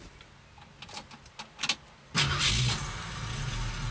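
Keys jangle and click at the ignition, then a little over two seconds in the 1966 Ford Mustang's 289 V8 fires almost at once and settles into a steady idle, starting easily.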